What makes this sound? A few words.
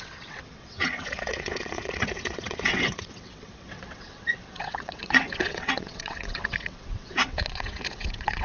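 pouring tea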